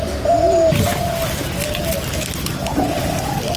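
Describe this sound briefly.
Doves cooing over and over in short, bending calls.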